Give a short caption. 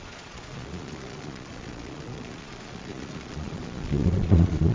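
Steady rain falling, with two long rolls of low thunder.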